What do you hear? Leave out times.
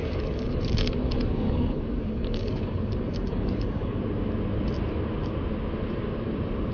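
Steady in-cabin noise of a BMW 125d at speed: its four-cylinder turbodiesel pulling under a heavy, even road and tyre rumble, heard from inside the car.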